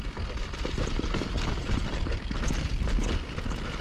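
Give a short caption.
Mountain bike rattling down a rocky trail: rapid knocks and clatter as the tyres and frame hit the rocks, over a constant low rumble.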